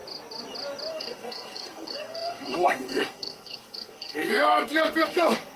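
A cricket chirps steadily at about four chirps a second, then a loud voice calls out near the end.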